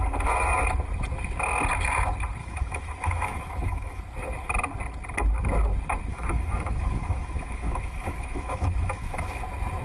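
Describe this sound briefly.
Wind buffeting the microphone over water rushing and splashing along the hull of a Melges 24 sailboat under way.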